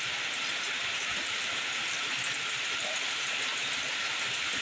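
Steady rain falling on puddled ground and leaves, an even hiss, which cuts off abruptly at the end.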